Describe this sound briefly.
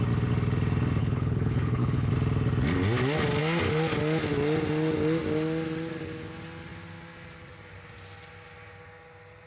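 Polaris XC SP 500 snowmobile's two-stroke twin running through a SnoStuff Rumble Pack exhaust can.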